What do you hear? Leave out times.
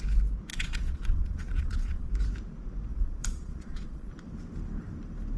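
Shimano Cardiff 401A baitcasting reel being handled during reassembly: scattered light clicks and taps of its parts and cover, over low bumps and rumble from handling.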